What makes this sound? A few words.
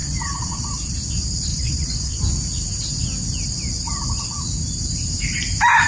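rooster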